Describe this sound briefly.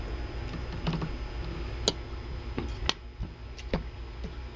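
Spoon and fork clicking and scraping on a ceramic plate of rice, in short scattered strokes, with a few longer scrapes, over a steady low hum.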